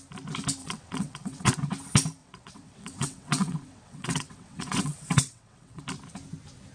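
Irregular clicks, knocks and rubbing from a camera device being handled and moved about, over a low steady hum.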